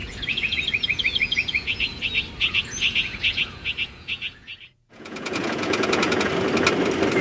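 A bird calls in a fast run of short chirps, about four or five a second. The sound cuts out briefly, and then an old Ford pickup truck's engine runs steadily, growing slightly louder.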